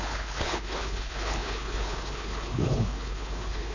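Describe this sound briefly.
Hands rubbing and brushing over the felt of a stiff top hat held close to the microphone, a few soft rustles.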